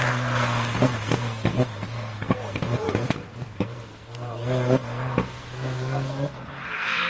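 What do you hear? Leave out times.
Two rally cars passing one after the other at speed.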